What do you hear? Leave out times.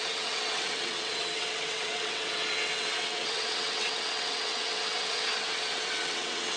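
Ridgid jobsite table saw fitted with a dado blade, running steadily while it rough-cuts tenons in African mahogany pushed through on a miter gauge.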